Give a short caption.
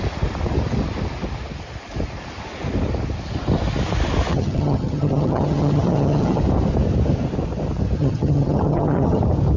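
Wind buffeting the phone's microphone in uneven gusts over small waves washing onto a sandy shore.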